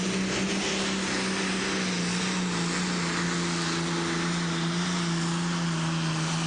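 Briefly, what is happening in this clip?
Super farm pulling tractor, a red International, at full throttle pulling the sled: a loud, steady engine note that climbs a little as the tractor gets going.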